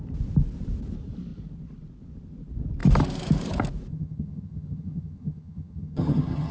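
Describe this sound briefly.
Low, uneven wind rumble on a handheld microphone with a few sharp handling knocks.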